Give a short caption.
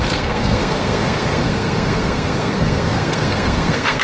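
Surf breaking on a rocky shore, with wind buffeting the microphone.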